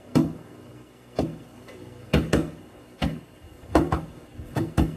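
A child's hand tapping on a table, about nine sharp taps in an uneven rhythmic pattern of single taps and quick pairs, played out as a rhythm exercise. A steady low hum lies underneath.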